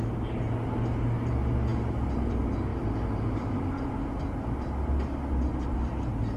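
Steady low rumble of a car cruising on a highway, road and engine noise heard from inside the cabin.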